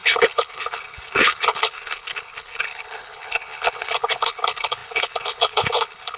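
Chef's knife chopping a red onion on a plastic cutting board: scattered sharp taps at first, then from about halfway a quick, even run of chops, about five a second.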